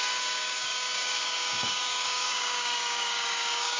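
Power tool running steadily while it cuts, a constant motor whine over rough cutting noise, with one brief knock about two seconds in.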